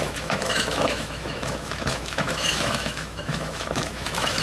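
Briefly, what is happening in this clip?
Wire whisk folding meringue into thick chocolate batter in a glass bowl: the wires clink and scrape against the glass in many light knocks.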